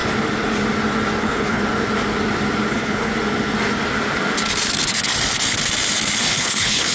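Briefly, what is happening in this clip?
A steady fan hum.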